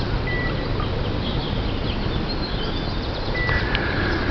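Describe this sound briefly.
Steady, quiet outdoor background noise with faint birdsong: short repeated whistles and chirps that come and go.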